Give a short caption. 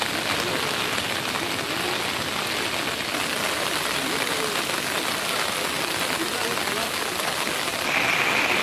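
Steady rain hiss with faint voices in the background.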